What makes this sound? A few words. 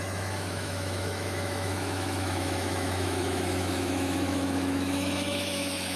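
excavator engine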